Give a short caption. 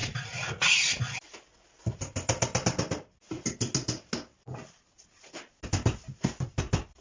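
Hand tools working wood: runs of quick, rasping strokes on wood with short gaps and a few knocks between them.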